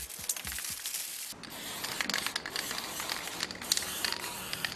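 Aerosol spray can of black paint hissing as it coats an engine block. The spraying starts about one and a half seconds in and runs in a few long passes with short breaks.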